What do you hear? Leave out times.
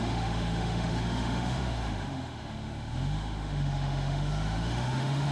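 Kubota tractor's diesel engine running hard under load, its pitch sagging and picking up again several times as it drives a rotary tiller through deep, waterlogged mud.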